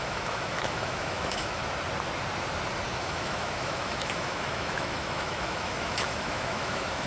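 Steady rush of a fast-flowing brook and a cascading waterfall upstream, a constant even roar of water. A few light, sharp clicks stand out from it.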